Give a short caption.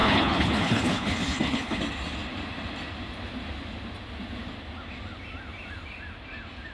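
Freight train of crude-oil tank wagons rolling past close by, loud and steady.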